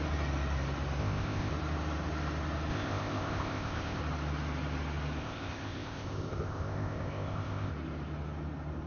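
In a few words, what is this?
combine harvester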